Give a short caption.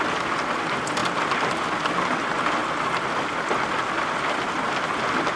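Steady rain falling, an even hiss with scattered faint drop ticks and no thunder.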